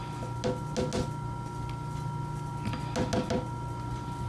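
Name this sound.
spoon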